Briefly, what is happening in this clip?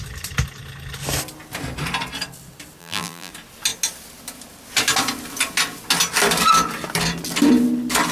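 Wood fire burning in a Pomoly tent stove, with swells of rushing noise and a few sharp pops.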